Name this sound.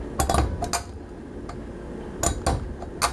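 clicking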